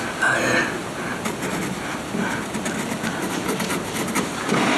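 Pencil lead scratching faintly along a rough chestnut wood slab as a curved outline is drawn. A short, louder rush of noise comes near the end.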